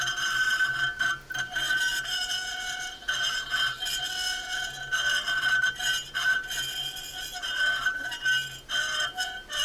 quarry, Marušići, Croatia - void voices - stony chambers of exploitation - iron, iron
9 July 2014